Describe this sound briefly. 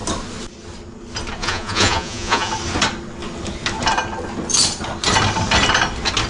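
Dishwasher door lowered and its wire dish racks slid out and pushed back on their rollers: rattling, with several sharp clacks.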